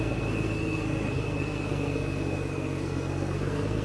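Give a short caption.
Small wooden boat's engine running.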